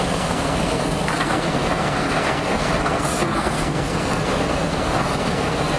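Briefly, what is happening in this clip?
Liebherr R 944 C crawler excavator's diesel engine running steadily under load.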